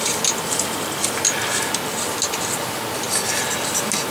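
A few faint, scattered plastic clicks and ticks, about four clear ones, from a three-way grip arm being handled, its jointed sections turned and pulled apart.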